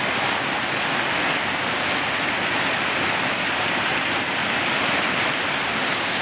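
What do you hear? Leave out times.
Small woodland waterfall, a brook cascading down rock ledges: a steady rush of falling and splashing water.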